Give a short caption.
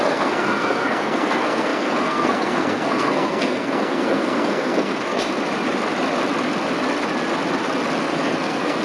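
Caterpillar-themed kiddie roller coaster train running along its track, a steady, even noise of the wheels on the rails.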